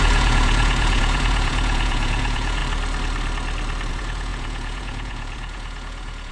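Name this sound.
car engine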